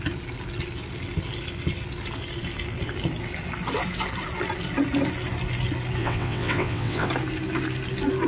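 Thin slices of Serrano ham frying in a little oil in a nonstick pan: a soft, steady sizzle with scattered small pops and crackles.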